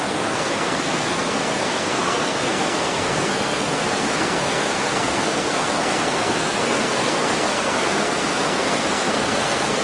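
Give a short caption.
Water spilling over a four-foot man-made dam in a cave river: a loud, steady rush of falling water that never lets up.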